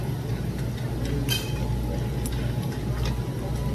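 A steady low hum of room machinery, with three light clinks of a utensil against tableware about a second apart.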